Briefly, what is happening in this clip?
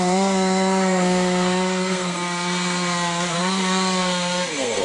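Gasoline chainsaw cutting through a coconut palm trunk.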